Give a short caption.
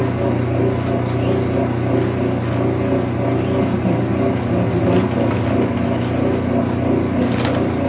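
A steady low hum with pigeons cooing softly, and brief rustles of newspaper and tissue as the bird is wiped clean.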